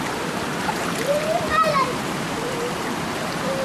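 Shallow river water rushing and splashing over rocks, a steady wash of sound. A person's voice is heard briefly about a second in, louder than the water.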